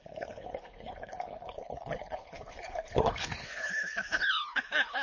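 Underwater gurgling and bubbling from a camera held under the sea surface, then a loud splash as it breaks the surface about three seconds in. Near the end a person's voice rises and falls in high, wavering sounds.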